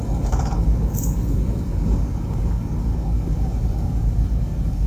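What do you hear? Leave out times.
A car driving, heard from inside the cabin: a steady low rumble of engine and road noise, with a few faint brief clicks.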